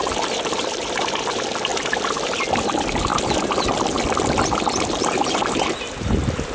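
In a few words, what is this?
pouring cream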